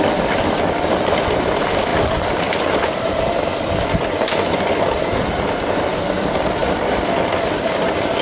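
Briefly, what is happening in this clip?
Segway personal transporter riding along a sandy path: a steady whine from its electric drive over a rumble from the tyres and wind, with a few sharp clicks from bumps.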